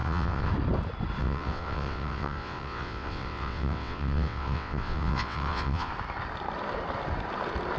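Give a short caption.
Wind buffeting the camera microphone as a mountain bike rolls along a gravel track, with the crunch and rattle of the tyres over loose stones.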